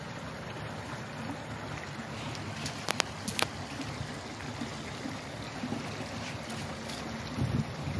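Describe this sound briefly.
Steady wind noise on the microphone over the wash of shallow creek water running among rocks.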